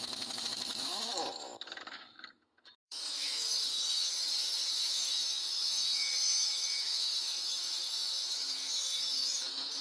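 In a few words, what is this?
power tool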